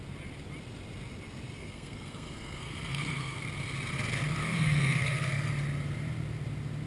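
Dirt bike engine sound swelling and then fading, loudest about four and a half seconds in, as of a motorcycle riding past on the trail, over a low steady engine hum.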